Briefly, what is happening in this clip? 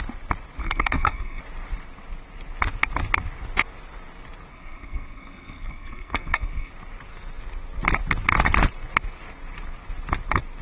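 Mountain bike rattling and clattering over rocky dirt singletrack, with a stream of sharp knocks and clicks from the frame and components over low rumble. Several bursts of heavy clatter stand out.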